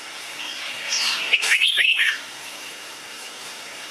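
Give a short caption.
Red-whiskered bulbul singing.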